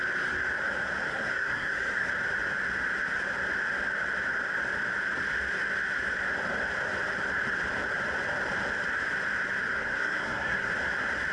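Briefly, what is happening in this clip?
Jet ski running steadily at speed, heard from on board as an even, high-pitched drone over the rush of water.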